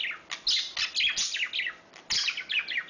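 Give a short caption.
Budgerigars chattering during mating.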